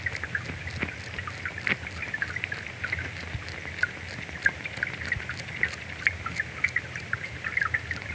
Shallow water at the edge of Digley Reservoir. Thousands of wriggling tadpoles.